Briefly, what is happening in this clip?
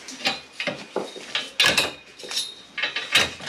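Steel acrow prop being loosened and moved by hand: irregular metallic clanks and knocks, about six or seven, with rattling between them.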